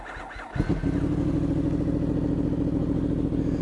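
A 2018 Yamaha R1's crossplane-crank inline-four spun on the electric starter. It catches a little under a second in and settles into a steady idle with an uneven beat that is much like a two-cylinder's at low revs.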